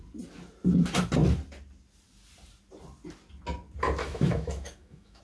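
Metal clatter and knocks from a bench vise being worked while a large nail is set in its jaws, the handle and jaws clanking. Two bursts, the louder about half a second in and another about three and a half seconds in.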